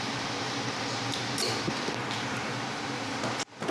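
Indoor room tone with a steady low hum and a few faint clicks and a small knock around the middle; the sound drops out for an instant near the end.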